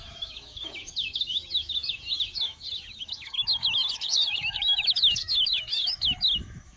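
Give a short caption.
Kecial kuning, a yellow white-eye, singing fast, short runs of high chirps, in dense bursts with brief pauses between them.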